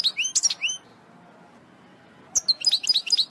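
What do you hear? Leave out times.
European goldfinch singing.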